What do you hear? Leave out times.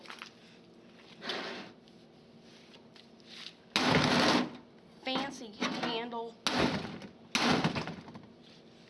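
A sledgehammer striking the plastic cabinet of a Pelco CRT monitor, about a dozen loud blows at irregular intervals, some in quick runs, with clattering after several of them.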